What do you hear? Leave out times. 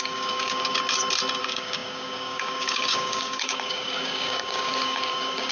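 Quick irregular clicks and taps of needle-nose pliers and small metal parts as dial lamps are pulled and fitted inside a vintage Pioneer SX-6000 stereo receiver, over a faint steady hum of a few held tones.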